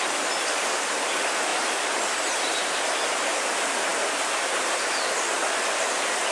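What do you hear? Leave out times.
Heavy rain falling on trees and leafy undergrowth: a steady, even hiss with no thunder.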